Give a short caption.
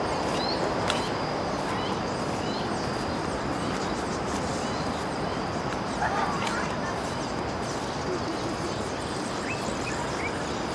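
Steady rushing of the River Nile rapids.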